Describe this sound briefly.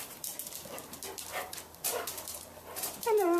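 Two otterhounds scuffling and rustling in play.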